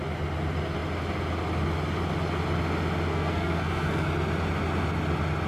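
Maxxi Bimo 110 Plus rice combine harvester running steadily while cutting and threshing the standing crop: a loud, even engine hum with the noise of the header and threshing machinery on top.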